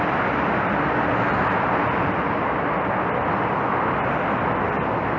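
Steady road-traffic noise: a continuous rush of passing cars and their tyres.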